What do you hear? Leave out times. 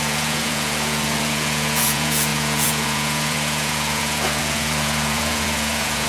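Hissing spray in repeated on-off bursts.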